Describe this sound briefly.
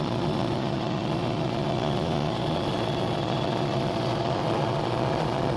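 An engine running at a constant speed, its pitch and loudness holding steady with no revving or change.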